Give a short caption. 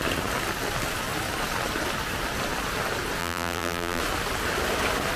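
Heavy rain falling steadily, an even hiss.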